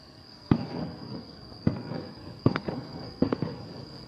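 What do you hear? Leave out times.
Aerial firework shells bursting at a distance.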